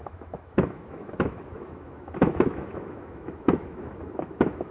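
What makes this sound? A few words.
fireworks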